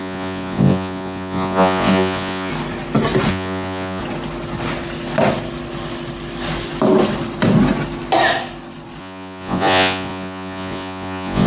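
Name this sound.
spatula on wok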